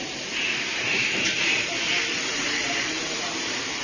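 Compressed-air hiss from a pneumatic tyre changer as its turntable clamp jaws are worked by the air cylinder, brighter for the first couple of seconds, with one short click about one and a half seconds in.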